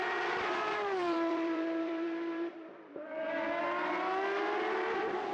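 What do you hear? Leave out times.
High-revving engine of an open-cockpit sports prototype race car. Its pitch falls as it slows for a bend. After a brief drop in level it climbs again under acceleration.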